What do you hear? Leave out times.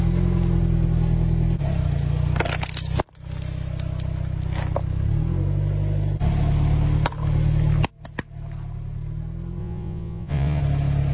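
A car engine running and revving while its tyres roll over and crush plastic objects, with crackling and snapping plastic, in several short cuts.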